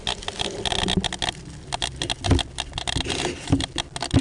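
Close-up handling noise on a small radio-control plane, picked up by its onboard camera: irregular clicks, scrapes and a few dull knocks as hands close the plane up before the flight.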